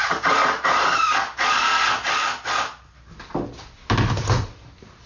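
About half a dozen loud, harsh scraping strokes in quick succession, then dull thumps as a plastic storage bin is set down on a concrete floor.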